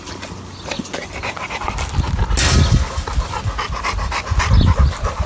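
Dogue de Bordeaux dogs panting heavily close by, in a run of rough breaths, with a short rushing noise about two and a half seconds in.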